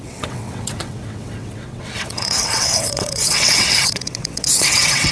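Spinning reel being cranked, a fast mechanical whirring of its gears, as a hooked fish is fought and reeled in; it starts about two seconds in after a few faint clicks.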